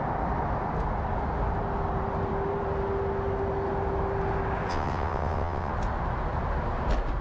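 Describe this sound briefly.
Steady wind and rolling noise from riding a bicycle, heard from a bike-mounted point of view.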